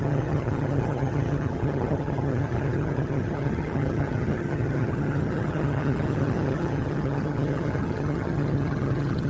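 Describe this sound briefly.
Motorcycle engine running at road speed with wind noise on the microphone.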